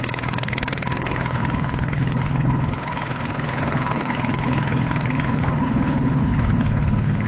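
Single-cylinder diesel engine of a two-wheel walking tractor running steadily. Its note changes abruptly about three seconds in.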